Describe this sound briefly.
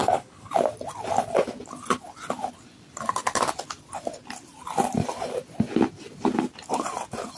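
Close-miked biting, crunching and chewing of water-soaked clay pot pieces, with many short, irregular crunches throughout.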